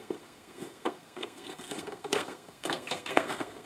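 Fingers picking and scratching at packing tape on a cardboard package backing, with scattered soft scrapes and taps.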